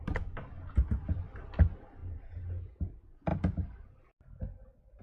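Irregular light clicks and taps in small clusters, over a faint low hum.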